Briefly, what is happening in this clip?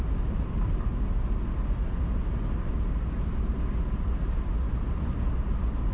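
A car driving along, giving a steady low rumble of engine and tyre noise.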